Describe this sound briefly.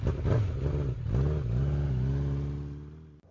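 A motorcycle engine revs several times, rising and falling in pitch.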